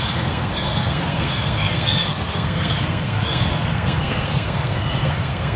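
Outdoor forest ambience: small birds chirping in short high calls, with a quick rising chirp about two and a half seconds in and a cluster near the end, over a steady low rumble.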